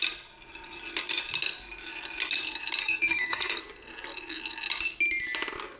Gesundheitszentrum Bergmannstr. - kugelbahn @ kinder doctor
19.01.2009 11:15
klang einer kugelbahn beim kinderarzt
sound of a ball path toy at the children doctor's practice
Berlin, Deutschland, 19 January 2009, 11:15